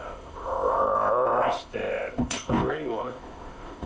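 A sharp clink of porcelain from the old toilet being handled, about two and a half seconds in, after a long drawn-out voice near the start.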